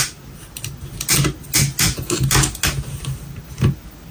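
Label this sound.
action figure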